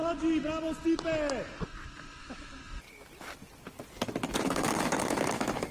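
Shouts of football players on a training pitch with a few sharp knocks. Then, from about three and a half seconds in, a dense rattling clatter of a wheeled suitcase rolling over paving stones.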